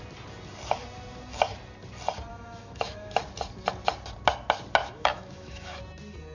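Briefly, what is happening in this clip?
Kitchen knife cutting fresh ginger on a wooden cutting board. A few separate slicing knocks come first.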